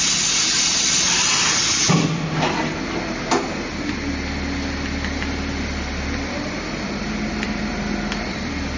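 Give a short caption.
Fadal 4020 vertical machining center working through its cycle.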